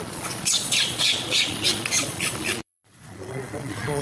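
A baby macaque screaming in short, shrill squeals, about four a second, while young monkeys hold it down. The squeals cut off suddenly near the end, and faint whimpers follow.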